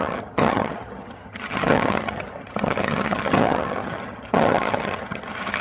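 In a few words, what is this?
fireworks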